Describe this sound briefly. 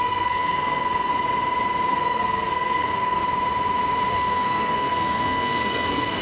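U.S. Army UH-60 Black Hawk helicopter in flight, heard from inside the cabin: loud, steady engine and rotor noise with a constant high whine and its overtones.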